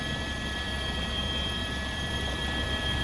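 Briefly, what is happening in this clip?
Helicopter cabin noise in flight: a steady turbine whine of several high tones over a low rotor drone, growing a little louder.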